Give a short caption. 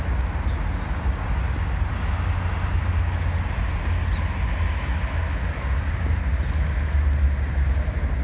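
Steady low rumble of outdoor background noise, with a few faint high chirps now and then.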